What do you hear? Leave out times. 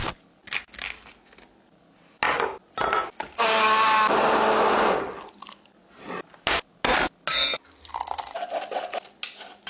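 A run of kitchen prep sounds: a knife cutting through a lemon on a wooden board, an egg knocked against a stainless steel pot, and many clinks and knocks of utensils on the pot.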